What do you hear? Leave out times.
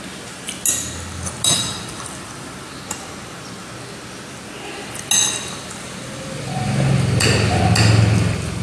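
Metal spoon clinking against an amber glass bowl a few times with sharp, ringing taps.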